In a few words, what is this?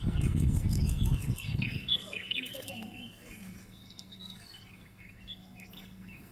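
bird chirps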